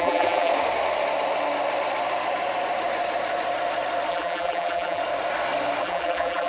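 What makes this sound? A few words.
car engine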